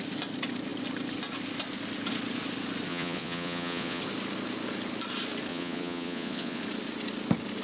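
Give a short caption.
Burger patties and eggs frying in oil on a flat-top griddle: a steady sizzle that swells loudly several times, with a metal spatula scraping and clicking against the griddle plate.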